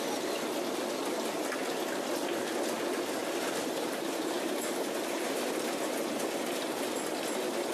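Heavy rain pouring down in a steady hiss, with a few scattered drop ticks.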